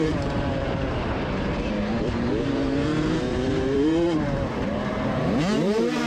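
Onboard sound of a 65cc two-stroke motocross bike's engine revving hard, its pitch climbing and holding, dropping off briefly, then climbing again, over wind noise on the microphone. Near the end a second bike's engine is heard close alongside.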